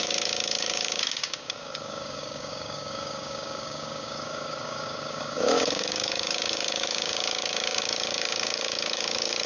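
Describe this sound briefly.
Gas-powered portable post driver pounding a chain-link fence post into the ground.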